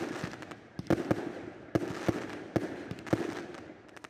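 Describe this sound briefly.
Aerial fireworks display.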